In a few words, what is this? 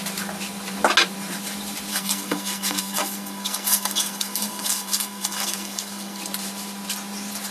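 fabric rustling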